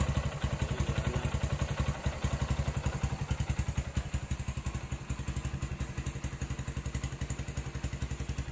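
Kawasaki Barako II's single-cylinder four-stroke engine idling through a newly fitted chicken-pipe exhaust, a quick, even exhaust beat that holds steady throughout.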